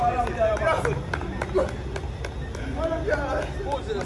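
Men's voices calling out across a football pitch during play, with a few short sharp taps scattered through.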